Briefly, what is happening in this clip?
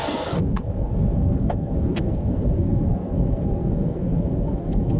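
Belt grinder running with a steady hum and a high grinding hiss.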